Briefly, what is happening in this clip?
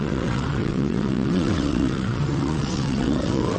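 Off-road motorcycle engine under race riding, revving up and down without a break as the throttle is worked.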